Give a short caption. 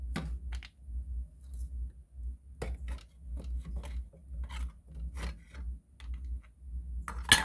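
Plastic and wooden toy kitchen pieces clicking and knocking irregularly as they are handled and set down.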